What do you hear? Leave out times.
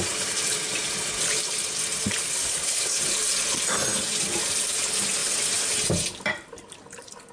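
A hand kneading and squeezing marinated chicken pieces in a glass bowl.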